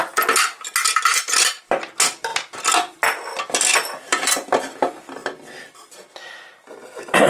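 Aluminium Bundeswehr mess-kit pot and lids clinking and scraping against each other as they are handled, with many short clinks at first. There is a louder clatter near the end as the nested inner part is lifted out.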